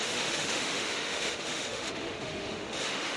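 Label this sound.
wind noise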